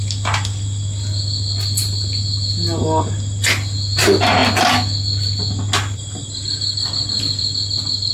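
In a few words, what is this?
insect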